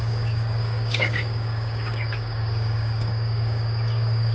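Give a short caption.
Young chickens, about six weeks old, peeping in many short falling chirps and flapping their wings, over a steady high insect drone. A loud steady low hum runs underneath.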